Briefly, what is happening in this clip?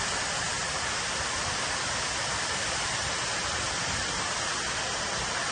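Steady rushing of water falling inside a cooling tower, an even, unbroken hiss at a constant level.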